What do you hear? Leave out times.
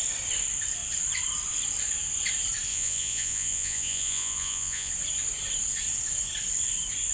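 Insects trilling in a steady, high-pitched chorus that does not let up.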